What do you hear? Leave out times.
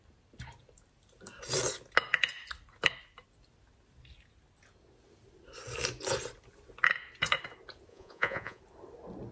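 Close-up eating sounds of spicy beef bone marrow.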